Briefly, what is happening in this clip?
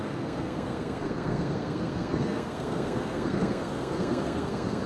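Wind rushing over the onboard camera's microphone of a flying EasyStar 2 foam RC plane. Under it is the steady drone of its electric motor, a 1400kv motor turning a 7x6 pusher propeller.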